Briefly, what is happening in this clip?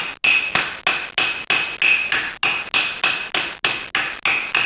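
Hammer tapping a large four-wheel-drive axle nut socket that is used as a driver to seat a new pinion seal in a Jeep Liberty rear differential. Each strike rings metallically. A few separate knocks come first.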